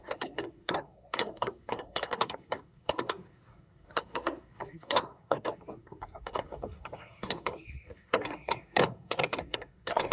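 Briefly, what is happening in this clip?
Metal spanner clicking and clinking against a bolt and the steel bearing housing of a Preet thresher.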